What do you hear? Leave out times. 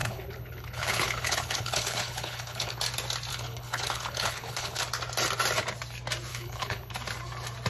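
Dry cornbread stuffing mix poured from its bag into a disposable aluminium foil pan: the bag crinkles and rustles, with many small ticks and crackles as the crumbs land.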